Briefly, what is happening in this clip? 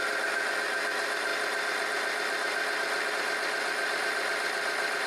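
Oil-film friction test machine running steadily.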